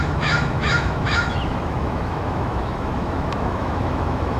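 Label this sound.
crow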